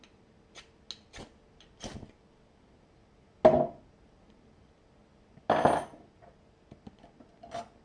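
Metal parts of a small tin emergency stove being handled on a bench: a few light clicks and scrapes, then two louder knocks about 3.5 and 5.5 seconds in and a smaller one near the end, as the pot stand and windscreen are set down and the stand is put on the burning fuel tin.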